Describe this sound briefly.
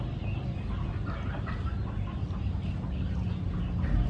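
Chickens clucking now and then.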